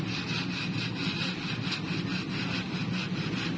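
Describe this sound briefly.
Aluminium screed bar being worked back and forth across wet concrete in a sawing motion to level the pour, making a fast, even scraping rhythm. An engine runs steadily underneath.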